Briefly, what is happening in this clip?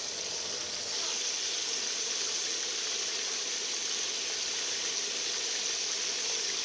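Whole fish deep-frying in hot oil in a metal wok.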